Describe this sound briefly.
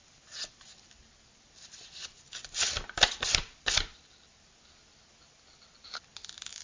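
Gloved hands handling the stiff paper leaflet and Apple sticker card from an iPhone box. There are two faint rustles.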